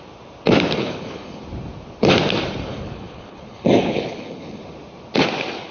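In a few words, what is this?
firework cake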